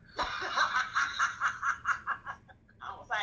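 A woman laughing: a run of quick, evenly spaced laughs starting about half a second in, then a short rising laugh near the end.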